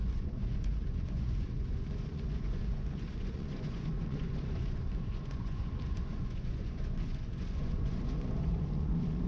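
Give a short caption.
Inside a semi-truck's cab on the move in rain: the diesel engine's steady drone mixed with tyre, road and rain noise.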